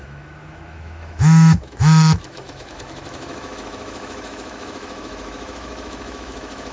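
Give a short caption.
Electric domestic sewing machine stitching a seam at a steady speed.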